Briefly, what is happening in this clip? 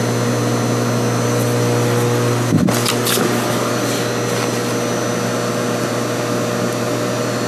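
Steady low electrical mains hum, with a few sharp clicks and knocks.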